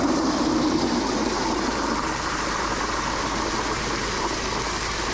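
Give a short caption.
Garden hose spray nozzle jetting water into a plastic mop bucket, filling it.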